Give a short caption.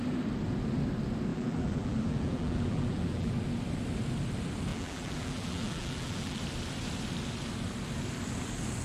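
Steady low rumble of a hydroelectric power station's turbines and outflow water.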